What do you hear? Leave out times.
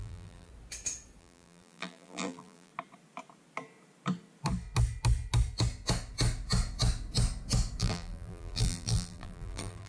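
Hand tools working the motorcycle's rear engine mount bolt: a few scattered metal clicks and knocks.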